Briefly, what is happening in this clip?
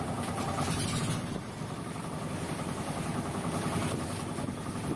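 Small bangka outrigger boat's engine running steadily in a continuous rumble.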